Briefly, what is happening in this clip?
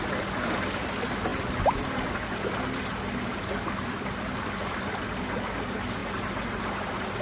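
Steady rush of flowing water.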